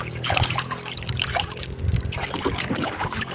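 Sea water lapping and sloshing in irregular splashes against the hull and outrigger of a small outrigger canoe.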